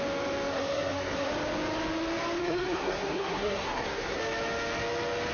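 Deliberately overdriven emergency-alert alarm sound, clipped to full loudness and buried in harsh static-like distortion. Several tones rise slowly in pitch through it, like a siren winding up.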